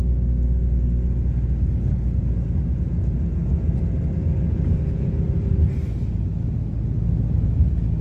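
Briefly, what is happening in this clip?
MAZ-226 bus driving, heard from inside the passenger cabin: a steady low engine and road rumble.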